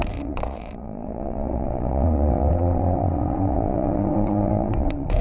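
Toyota Supra Mk3's turbocharged inline-six accelerating hard, heard from inside the cabin, its pitch climbing steadily through a gear. Near the start and again about four and a half seconds in, a gear change brings a brief drop in pitch with a short hiss.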